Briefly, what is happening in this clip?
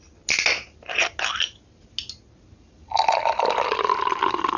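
Several sharp glass and bottle clicks and clinks.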